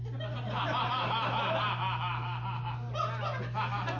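A theatre audience laughing, swelling about half a second in and dying down after about three seconds, over a steady low hum.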